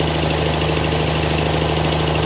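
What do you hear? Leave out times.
Log band sawmill running steadily, its band blade ripping through a large suar (rain tree) log.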